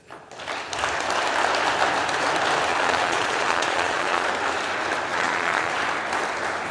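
Audience applauding at the end of a talk: the clapping builds up within the first second, holds steady, and fades away near the end.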